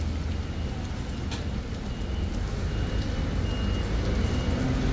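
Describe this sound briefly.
Steady hiss of heavy rain mixed with road traffic.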